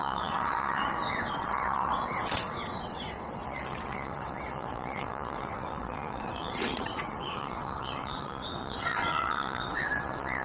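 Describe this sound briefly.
Songbirds singing and chirping.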